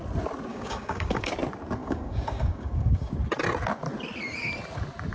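Skateboard wheels rolling on concrete, a rumble that swells about two and a half seconds in, followed by several sharp clacks of the board about three and a half seconds in.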